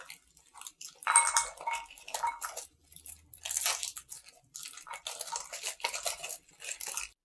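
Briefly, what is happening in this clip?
Kitchen preparation sounds.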